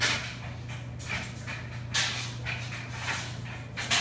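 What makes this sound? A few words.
panting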